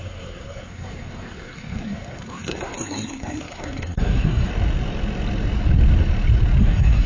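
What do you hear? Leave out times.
Ride noise from a camera mounted on a moving e-mountain bike.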